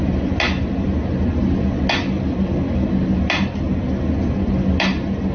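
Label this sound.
metronome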